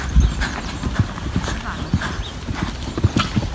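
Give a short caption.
Hoofbeats of a Poney Français de Selle stallion cantering on an arena's sand surface, an uneven run of soft thuds.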